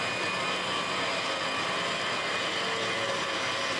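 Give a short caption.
Powered drill turning a long thin rod bit that hollows out the inside of a man-made rock crystal snuff bottle blank. It runs as a loud, steady machine noise with several steady tones.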